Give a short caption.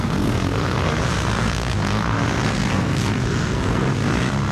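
Racing quad (ATV) engines running hard, their pitch rising and falling with throttle and gear changes, several engines overlapping at once.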